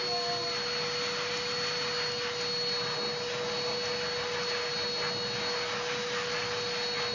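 Steady whine and hum of an electric motor running continuously at an even level, with a constant pitched tone over a wide hiss.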